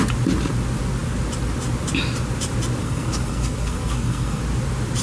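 Felt-type marker tip dabbing and dotting on stamped paper, faint scattered taps with a few sharper clicks right at the start.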